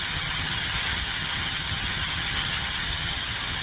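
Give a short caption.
Single-engine Cessna's piston engine and propeller running steadily through the landing approach, mixed with wind rushing over the microphone.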